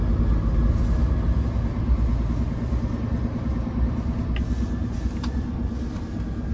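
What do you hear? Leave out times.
Scania P410 truck's inline-six diesel heard from inside the cab while driving on snow: a steady low drone with a faint whine on top.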